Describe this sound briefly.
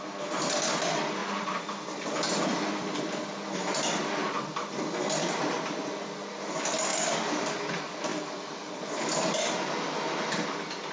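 Handheld electric kitchen mixer running steadily in a metal bowl of batter.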